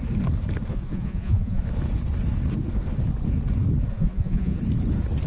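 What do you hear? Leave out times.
Wind buffeting the microphone of a handlebar-mounted action camera on a moving mountain bike, a steady low rumble mixed with the bike jolting over cobblestones.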